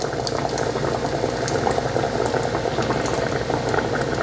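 Breaded chicken piece deep-frying in hot oil during its first fry, the oil bubbling and crackling steadily around it.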